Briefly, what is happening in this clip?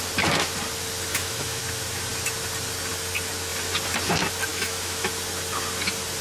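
Scattered light clicks and ticks, about six in all, of fingers bending and handling wires on a Smartdrive washing-machine stator, over a faint steady hum.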